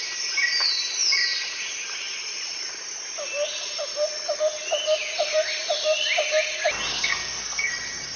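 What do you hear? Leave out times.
Several birds singing at once over a steady high hiss: runs of short, evenly spaced chirps, a lower fast trill that comes and goes several times, and high notes that slide downward.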